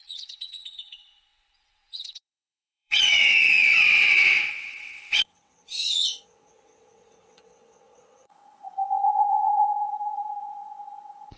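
An eagle calling: a few short high chirps, then a loud, harsh scream about two and a half seconds in that lasts about two seconds and dips a little in pitch. Owl calls follow: a low steady hoot, then near the end a louder, slightly rising hoot with a fast quaver.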